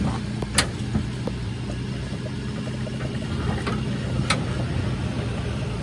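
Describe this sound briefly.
Vehicle engine idling steadily, with a few sharp knocks.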